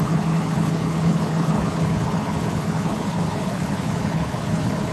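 Diesel engines of two Komatsu hydraulic excavators running steadily, a constant low drone.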